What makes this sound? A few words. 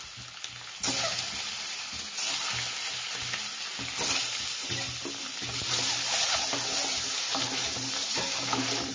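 frying food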